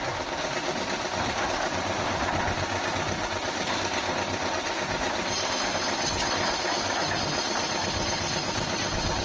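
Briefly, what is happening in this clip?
Portable drum concrete mixer running steadily while it mixes concrete.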